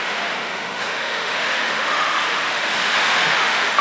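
Ice hockey rink noise during play: a steady hiss of skates scraping and carving the ice, growing a little louder near the end.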